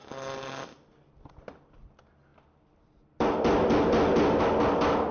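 A brief MIG tack weld on aluminum, a short hiss lasting under a second. Then a loud, fast run of ball-peen hammer blows on the aluminum hull seam, about five a second, with a short break near the end. The hammering peens the still-warm tack to close the seam gap to nothing.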